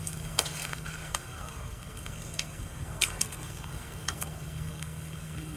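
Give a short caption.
Crabs frying in a wok with a steady sizzle.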